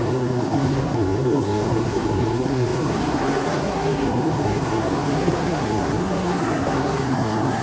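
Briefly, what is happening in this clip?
A pack of 305 winged sprint cars racing, several 305 cubic-inch V8 engines running together, loud and steady.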